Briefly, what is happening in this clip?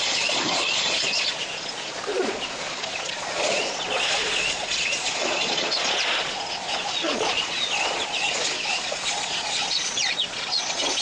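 Wild birds calling around a waterhole: a dense, continuous chatter of short high chirps, with now and then a louder, harsher call.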